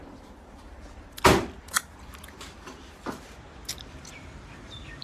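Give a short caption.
Footsteps and a few knocks as someone walks through a doorway out onto a balcony.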